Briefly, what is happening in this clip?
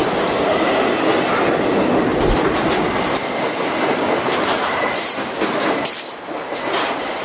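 Freight wagons of a container train rolling past: a steady rumble and clatter of steel wheels over the rail joints.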